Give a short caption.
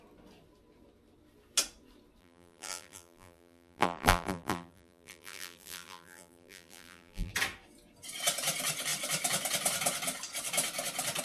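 Metal cooking utensils and pans clinking and knocking in scattered, irregular strikes.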